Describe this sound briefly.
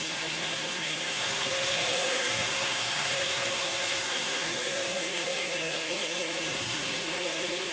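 iRobot Roomba i3 robot vacuum cleaning a bare wooden floor: a steady whirr from its suction fan and brushes.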